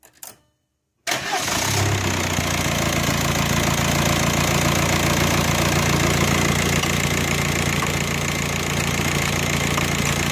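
Warm VW 2.0 TDI pumpe-düse four-cylinder diesel starting abruptly about a second in, then settling into a steady idle.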